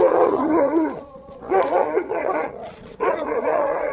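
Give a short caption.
Alaskan malamutes giving territorial guard barking at a stranger at the gate.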